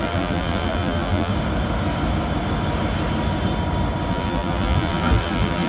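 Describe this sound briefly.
A line of 82 class diesel locomotives rolling slowly through a yard on curved track, engines running, with steady high-pitched wheel squeal over the rumble.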